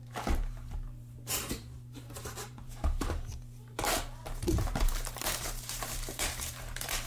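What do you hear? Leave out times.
Cardboard hobby box of 2020 Panini Select UEFA Euro soccer cards being handled and torn open, and its foil card packs crinkling as they are pulled out and stacked: irregular rustles, tears and light knocks over a low steady hum.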